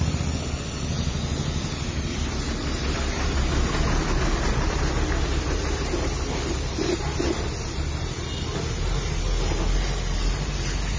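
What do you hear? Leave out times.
Pressure washer running, its water jet hissing against the car's body and the muddy ground, over the steady hum of the washer's pump.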